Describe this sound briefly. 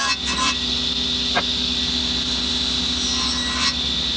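Sliding table saw running steadily, its blade set to half the board's thickness, cutting into a wooden board to take away half for a 45-degree half-lap joint.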